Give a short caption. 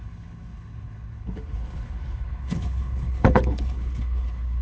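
Knocks and light clatter of storage items being handled and set down in an SUV's cargo area.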